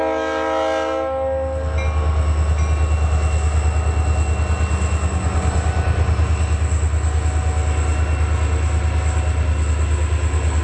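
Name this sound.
freight train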